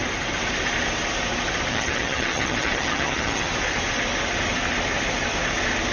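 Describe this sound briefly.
Band sawmill running, a steady mechanical noise that holds the same pitch and level throughout.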